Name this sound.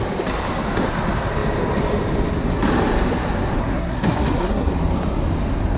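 tennis ball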